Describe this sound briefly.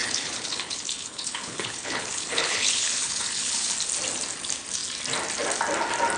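Sweet potato and bean cakes deep-frying in hot oil in an iron wok, a steady sizzling and bubbling with scattered sharp clicks and clinks.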